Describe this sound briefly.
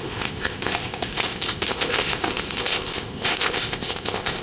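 Crinkling and rustling of clear plastic sticker packaging and paper as sticker sheets are slid in and out and handled, in a run of small irregular crackles.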